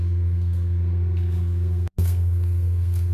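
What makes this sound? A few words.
hum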